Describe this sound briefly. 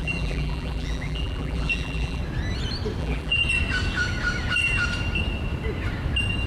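Birds chirping and calling in short, irregular notes, some sliding in pitch, over a faint steady background hum of outdoor ambience.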